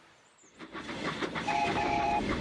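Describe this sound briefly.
Birds chirping over a steady outdoor hiss.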